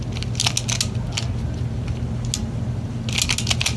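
Pyraminx puzzle being turned by hand: quick plastic clicks as its layers and tips snap round. They come in small clusters, with a dense run of clicks near the end.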